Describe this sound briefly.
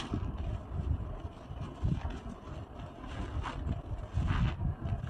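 Gloved hands squeezing and kneading big foam sponges soaked in a thick lather of detergent and soap.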